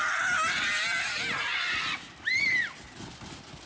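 Children screaming in play: one long high-pitched scream of about two seconds, then a short shriek about half a second later.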